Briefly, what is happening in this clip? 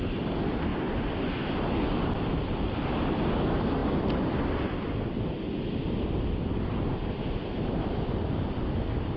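Ocean surf breaking and washing up the beach, with wind buffeting the microphone: a loud, steady rushing noise.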